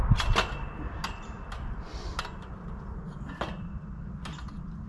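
Galvanized steel tubing of a chicken-run frame clicking and knocking as the door frame is fitted into its connectors: a low thump and a quick cluster of clicks at the start, one with a brief metallic ring, then single clicks every second or so.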